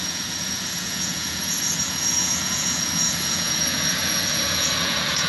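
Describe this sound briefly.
Boeing 929 Jetfoil's twin gas turbines running with a steady high whine over the rush of its waterjets churning the water, growing gradually louder as the vessel moves closer.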